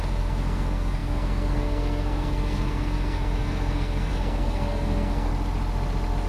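Kubota mini excavator's diesel engine running steadily at constant speed, a low even drone with a faint steady whine above it.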